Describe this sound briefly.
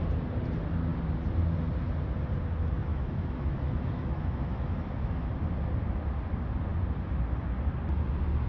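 Steady road traffic noise, a constant low rumble of passing cars.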